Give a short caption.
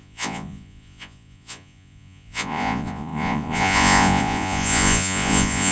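A few light clicks.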